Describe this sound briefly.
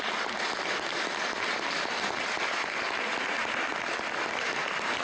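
Audience applauding.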